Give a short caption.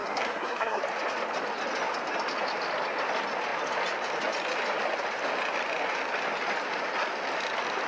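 Narrow-gauge train's carriages and a long string of four-wheeled slate wagons rolling past, their wheels clicking and rattling over the rail joints.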